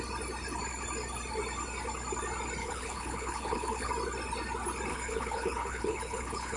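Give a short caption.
Continuous squealing from diesel being hand-pumped through a hose into an excavator's fuel tank, over a steady low hum.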